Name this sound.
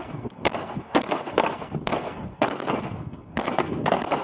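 handgun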